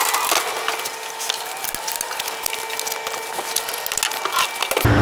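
Steel frame and latches of a rolling, folding CNC stand being handled as it is unfolded: faint scattered clicks and knocks, with two sharper clicks about four seconds in.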